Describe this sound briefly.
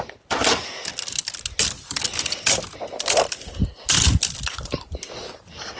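Irregular rustling, scraping and knocks from a phone being handled and moved about close to its microphone, with a few sharp knocks standing out.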